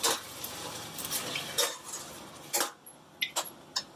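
Steel mixer jar and steel spatula clinking and scraping against a stainless steel kadai as ground tomato paste is poured in and stirred, with about five sharp metal clinks over a soft frying sizzle.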